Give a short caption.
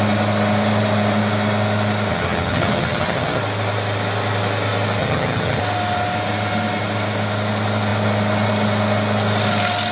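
Rayco stump grinder's engine running steadily under load as its cutter wheel grinds into a tree stump, throwing wood chips, with a whine that rises and falls a little as the wheel bites.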